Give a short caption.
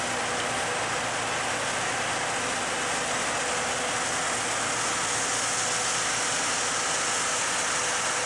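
Log truck's engine running at a steady speed, loud and even.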